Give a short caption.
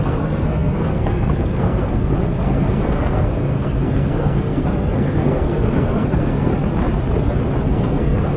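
Harley-Davidson Sportster 883's air-cooled V-twin running at low speed.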